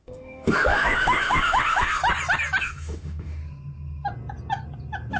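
A loud burst of rapid laughter, about five 'ha' pulses a second, each falling in pitch, lasting about two seconds. After it comes a low hum, and near the end a quick run of short chirping pips.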